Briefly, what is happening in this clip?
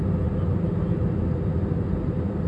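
Airliner cabin noise in flight: a steady drone of the engines and rushing air, heavy in the low end, with a faint hum held at one pitch.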